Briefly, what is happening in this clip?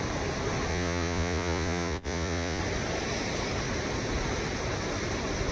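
Steady rushing of flowing river water.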